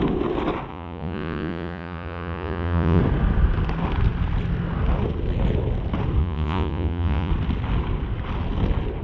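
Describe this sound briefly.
FR325 inline skates rolling over rough asphalt: a steady rumble from the wheels with frequent small ticks, and wind buffeting the microphone.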